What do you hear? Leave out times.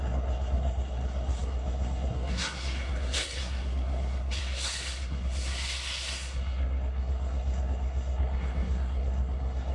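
BNSF diesel freight locomotives running past with a double-stack container train, a steady low engine drone.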